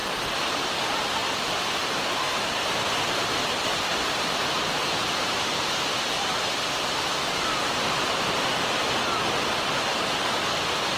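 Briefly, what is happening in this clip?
Surf washing onto a sandy beach: a steady hiss and wash of waves that swells a little now and then.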